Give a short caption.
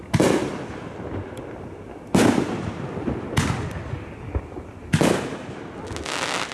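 Aerial firework shells bursting overhead.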